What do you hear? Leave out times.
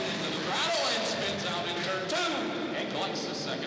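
Several small single-cylinder racing engines of quarter midgets and karts running at high revs, their pitches rising and falling and overlapping as the cars race around the track.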